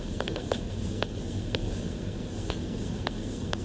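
A newborn kitten purring close up: a steady low rumble with a soft rasp about twice a second, and a few small sharp clicks scattered through.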